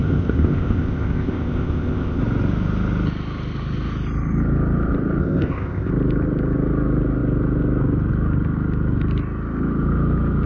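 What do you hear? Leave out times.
Motorcycle engine running steadily at low revs while riding slowly over a rough stone track, with a few short knocks or scrapes along the way.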